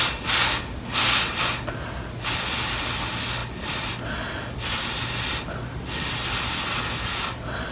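Breath blown through a drinking straw onto wet acrylic pour paint to spread it into wispy edges: three short puffs, then longer, steadier blowing that hisses through the straw.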